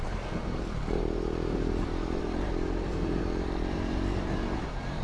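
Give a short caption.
Motorcycle engine running steadily while riding, its note dipping briefly a few times.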